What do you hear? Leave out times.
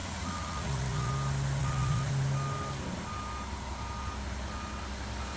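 Front-discharge concrete mixer truck running with its engine rumbling steadily, and its backup alarm beeping in runs that stop and start.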